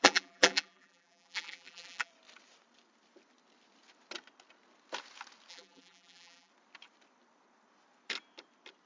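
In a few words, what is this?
nail gun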